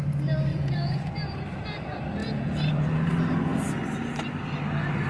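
A car's engine idling, a low steady hum heard inside the cabin, with a few light clicks and rustles of nylon straps being handled.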